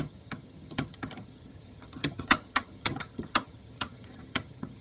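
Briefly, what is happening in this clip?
Push buttons on a Beko WM74165W washing machine's control panel clicking, pressed one after another as the temperature, spin and option settings are stepped through.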